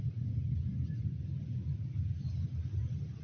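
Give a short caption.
Strong wind buffeting the microphone: a loud, uneven low rumble throughout.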